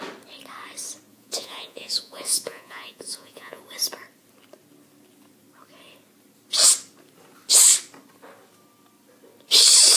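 A boy whispering, then after a pause three short, loud shushes, the last with a finger held to his lips.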